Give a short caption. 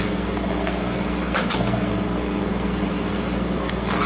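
A whittling knife slicing wood on a small carved bird.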